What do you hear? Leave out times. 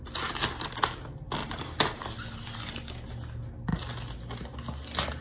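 Scissors cutting and tearing open a parcel's printed outer wrapping, with crinkling of the wrapping and a series of irregular sharp snips and clicks.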